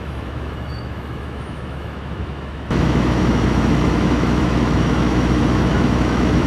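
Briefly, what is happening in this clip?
A steady engine hum.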